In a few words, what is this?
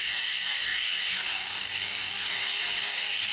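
rotary tool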